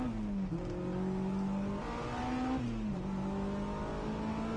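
Honda Civic Type R (EP3) engine heard from inside the cabin, pulling hard under load: its note climbs and then drops back sharply twice, then holds steady.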